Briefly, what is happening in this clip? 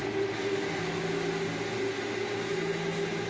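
Electric go-kart motors whining as the karts lap the track, a steady hum with a lower tone pulsing on and off in an even rhythm.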